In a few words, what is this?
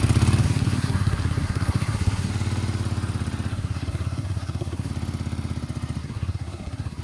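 motorcycle engine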